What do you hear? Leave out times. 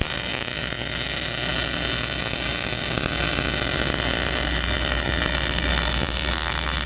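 Portable bore welder's MIG arc crackling and hissing steadily as it lays weld inside a damaged pin bore, building it up for line boring, over a low electrical hum.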